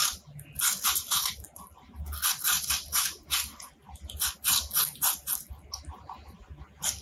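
Two rabbits biting and chewing a fresh apple: crisp crunching in runs of quick bites, broken by short pauses.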